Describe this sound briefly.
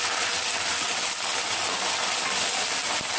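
Fresh coriander leaves sizzling steadily in hot oil in a pan, with a wooden spatula stirring through them.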